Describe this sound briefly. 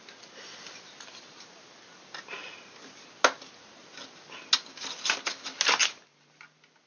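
Scattered light clicks and taps as a wooden height gauge and a pencil are handled against the wooden frames of a model ship's hull.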